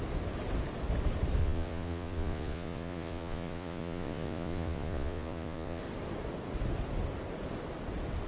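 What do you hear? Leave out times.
Stormy sea with waves surging and breaking, and strong wind buffeting the microphone in uneven gusts.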